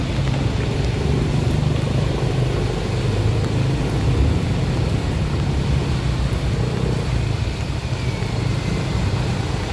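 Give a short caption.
Motorbikes and a truck driving along a flooded road, their engines running steadily and close by, with the wheels going through the water.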